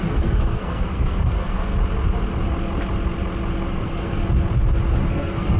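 Road and engine noise inside a moving car's cabin: a steady rumble with a faint constant hum.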